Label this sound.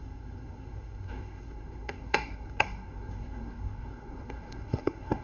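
spoon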